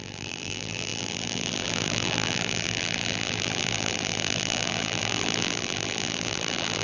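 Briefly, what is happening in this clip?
Motor traffic driving through a flooded street: scooters and a small truck running, tyres splashing through the water, under a steady rushing noise.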